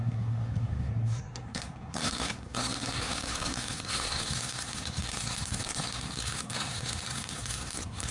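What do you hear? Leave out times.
Stick welding with a Campbell Hausfeld 115-volt arc welder on its high setting, burning a 5/64 rod into steel: the arc's steady crackle and sizzle. It breaks off briefly a few times as the arc stops and is struck again.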